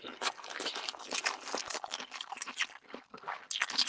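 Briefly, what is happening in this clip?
Close-miked eating of cooked king crab legs: the meat is sucked from the shell and chewed in a dense run of wet clicks and crackles.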